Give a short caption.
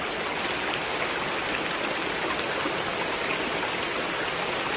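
Steady rush of a flowing creek mixed with heavy rain falling.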